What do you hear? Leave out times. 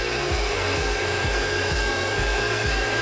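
Homemade miniature electric motor water pump running with a steady whine, its water stream splashing onto wet mud.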